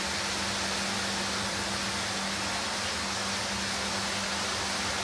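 Steady, even rushing noise with a constant low hum underneath, unchanging throughout.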